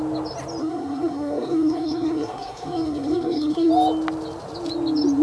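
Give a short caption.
Greater prairie chickens booming: low, steady moaning notes that overlap into a near-continuous chorus, the display call of males with inflated orange air sacs.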